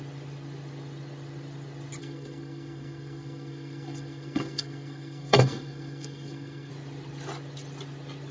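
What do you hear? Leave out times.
A tablet and its packaging being handled on a table.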